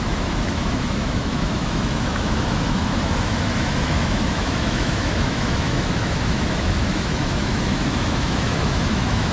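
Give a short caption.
Mountain creek rushing in white water over rocks, a steady noise that grows slightly louder as it gets nearer.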